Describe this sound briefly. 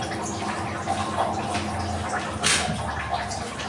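Hands pressing and patting a stuffed dough ball flat on a marble rolling board and sprinkling it with dry flour: small soft taps and rustles.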